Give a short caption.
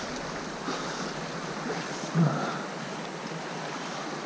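Shallow stream water flowing steadily over a gravel bed, an even rush of water.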